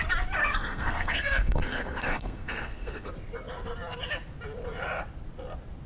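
Two European badgers fighting, giving a run of harsh, high screams and squeals that thin out and stop about four and a half seconds in. A single sharp knock about one and a half seconds in is the loudest moment.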